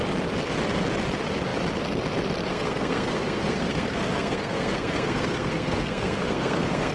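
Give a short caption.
Steady rush of wind on the microphone, mixed with engine and road noise from a motorcycle riding at speed.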